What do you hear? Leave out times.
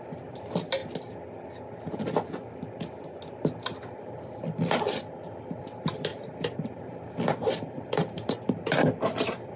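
Knife cutting strawberries and a green apple on a plastic cutting board: irregular sharp taps and clicks as the blade meets the board, over a steady low hum.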